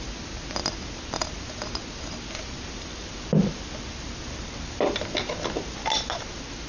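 Seashells and small beach ornaments being handled and set down, giving scattered light clicks and taps, with a single duller knock about three and a half seconds in and a quick run of sharper clicks near the end.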